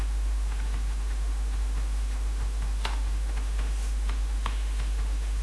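Computer keyboard keys clicking irregularly as a short heading is typed, mostly through the middle, over a steady low electrical hum.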